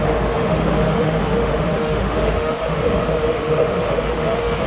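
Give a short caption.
Steady wind rumble and road noise from a bicycle riding along an asphalt road, with a steady hum running under it, heard through a bike-mounted action camera's microphone.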